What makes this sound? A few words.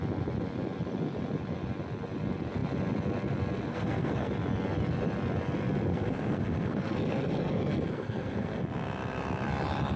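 model airplane engine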